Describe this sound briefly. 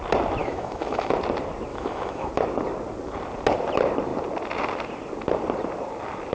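Fireworks going off: a string of sharp bangs at irregular intervals.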